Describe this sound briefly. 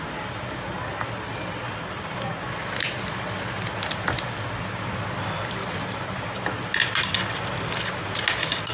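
Small tools and phone parts clicking and tapping as they are handled during a phone repair, in short scattered clusters of sharp clicks, over a steady low hum.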